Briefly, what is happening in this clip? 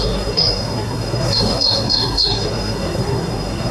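A small bird calling over a low steady outdoor rumble: quick runs of four short high notes, a couple of rising whistles, and spaced single notes repeated through the stretch.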